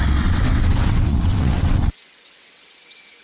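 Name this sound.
wind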